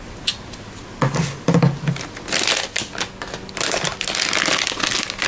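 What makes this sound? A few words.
plastic bag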